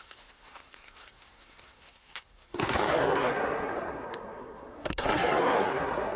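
Two loud firecracker bangs about two and a half seconds apart, each followed by a long rolling echo that slowly fades.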